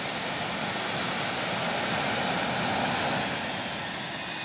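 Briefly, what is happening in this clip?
F-16 Fighting Falcon jet engine running with a steady high whine.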